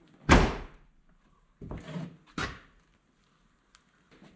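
Cab door of a Kawasaki KRX1000 UTV's glass cab being shut: a loud bang about half a second in, then a duller clunk and another sharp knock as the door and latch are worked after an adjustment.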